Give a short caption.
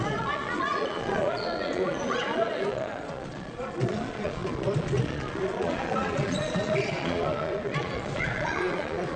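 Indoor football on a wooden sports-hall floor: indistinct voices of players and onlookers calling out throughout, with the ball being kicked and bouncing, echoing in the large hall.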